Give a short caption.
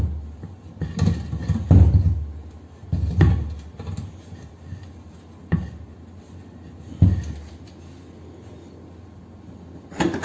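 Socket ratchet turning a gear puller to draw the finned flywheel pulley off an air compressor pump's crankshaft: irregular ratchet clicks, scrapes and metal clinks.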